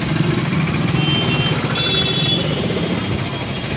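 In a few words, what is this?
vehicle horn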